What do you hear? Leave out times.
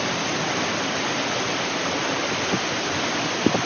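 Steady rushing of a waterfall and the shallow stream running from it over rocks through a narrow gorge, with a couple of faint taps.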